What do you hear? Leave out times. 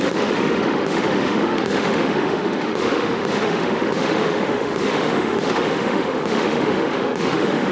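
Fireworks display: a dense, continuous run of crackling and popping reports.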